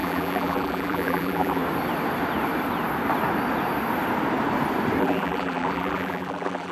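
DART light-rail train running along an elevated track: a steady rumble of wheels on rail that fades about six seconds in.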